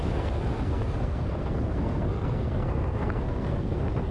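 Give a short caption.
Steady road and wind noise of a car driving along, a low rumble with a thinner hiss above it.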